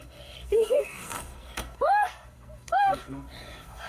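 A person's voice making short high-pitched cries, two of them about a second apart, each rising and falling in pitch. Before them come a couple of brief low vocal sounds and a sharp click.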